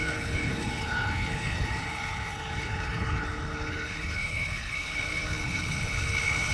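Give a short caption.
Electric-powered Ben Buckle vintage RC model plane flying overhead. Its motor and propeller make a steady whine that rises and falls in pitch as it passes, and the fuselage resonates with the motor, which makes it noisy. Wind rumbles on the microphone underneath.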